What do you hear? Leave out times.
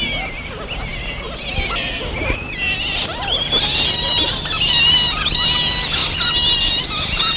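A roosting colony of flying foxes (fruit bats) squeaking and chattering, many high calls overlapping.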